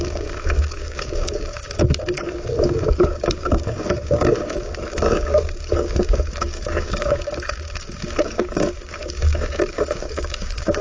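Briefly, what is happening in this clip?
Underwater sound on a reef, picked up by a camera below the surface: a constant wash of water noise dotted with many sharp clicks and crackles.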